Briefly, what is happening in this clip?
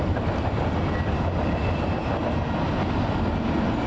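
Double-stack container train's well cars rolling past: a loud, steady rumble of steel wheels on rail.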